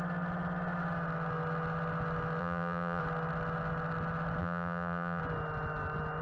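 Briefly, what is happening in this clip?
Small electric drive motor of an RC submarine running underwater, heard through the camera housing.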